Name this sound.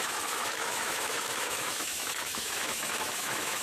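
engine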